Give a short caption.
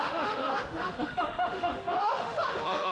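Several people laughing at once, their laughs overlapping without a break.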